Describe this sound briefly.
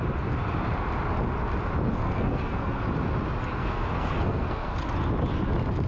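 Steady wind rush buffeting a GoPro's microphone on a moving electric scooter, with a low rumble of road noise under it.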